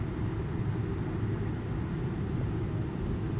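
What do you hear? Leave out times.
Steady low rumble inside the cabin of a Boeing 747-400 on the ground, its four engines running at low power.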